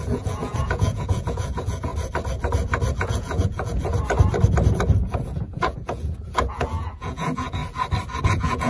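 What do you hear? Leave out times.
A hand file rasping the edge of a wooden saw-handle blank held in a vise, shaping it with fast back-and-forth scraping strokes. The strokes come in three runs.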